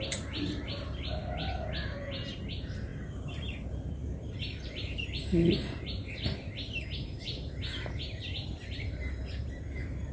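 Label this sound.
chirping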